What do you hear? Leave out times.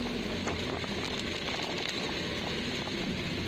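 Car driving on a rain-soaked road, heard from inside the cabin: a steady engine hum that drifts up and down in pitch, under a continuous hiss of tyres on wet tarmac.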